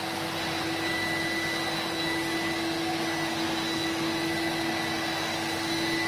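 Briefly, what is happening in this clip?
Freshly refurbished Kerstar Max CD commercial vacuum cleaner running with a steady motor whine and rush of suction while its floor tool is pushed over a rug.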